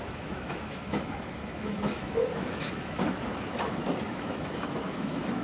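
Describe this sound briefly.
British Rail Class 31 diesel locomotive D5600 passing slowly at close range.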